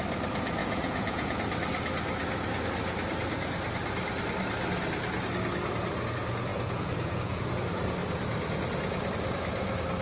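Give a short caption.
Fiat 480 tractor's three-cylinder diesel engine running steadily under load, powering a wheat thresher through its PTO shaft, mixed with the thresher's own steady whir and rattle.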